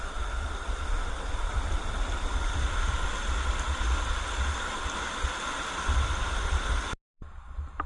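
Mountain stream water rushing and splashing over boulders, a steady full hiss. It cuts off suddenly about three-quarters of the way through, leaving a much quieter background with a few light clicks.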